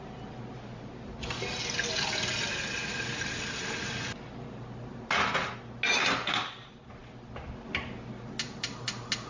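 Tap water runs into a stainless-steel kettle for about three seconds. Then come a few metal clanks as the kettle is handled and set on the stove. Near the end a gas range's igniter clicks rapidly, about six clicks a second, with a soft low thump as the burner catches.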